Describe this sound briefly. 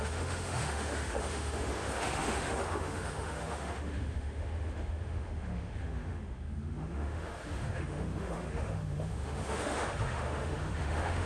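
Off-road vehicle driving over rough dirt, its engine note rising and falling again and again, with wind buffeting the microphone.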